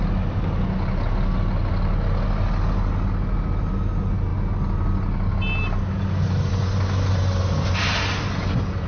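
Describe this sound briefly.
Diesel engines of a Caterpillar excavator and a Scania dump truck running steadily while the excavator loads earth into the truck's tipper body.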